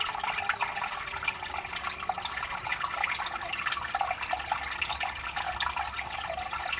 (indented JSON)
{
  "title": "Lihuania, Kirkliai, streamlet",
  "date": "2011-12-16 13:55:00",
  "description": "small brooklet and lumbermen in the distance",
  "latitude": "55.57",
  "longitude": "25.67",
  "altitude": "148",
  "timezone": "Europe/Vilnius"
}